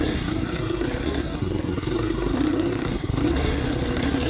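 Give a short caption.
Husqvarna enduro dirt bike engine running under load, its revs rising and falling continuously as the rider throttles along tight, rooty single track.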